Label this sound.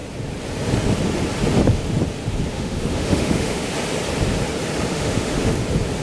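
wind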